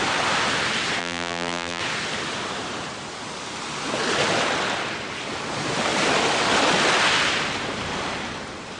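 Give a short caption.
Small waves breaking and washing up a sandy beach.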